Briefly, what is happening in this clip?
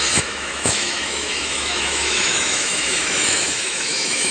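Oxy-fuel cutting torch hissing steadily as it cuts through the steel links of a Komatsu PC60 excavator track chain.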